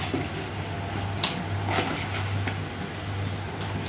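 Slices of sour eggplant (terung asam) dropped by hand into a pot of boiling broth, a few short splashes and clicks against the pot, over a steady low hum.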